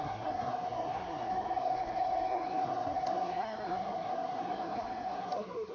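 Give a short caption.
Electric blower motor spinning up to a steady high whine.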